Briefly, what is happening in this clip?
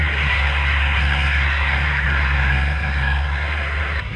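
ALLTRACK tracked carrier's engine running steadily as it crawls over snowy ground, with track noise.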